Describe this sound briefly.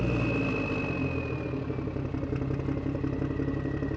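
A motor engine running, its sound swelling and easing several times, with a thin whine gliding up and down in pitch.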